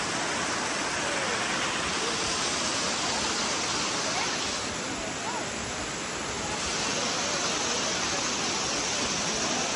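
Large waterfall pouring down onto rocks, a steady dense rush of falling water.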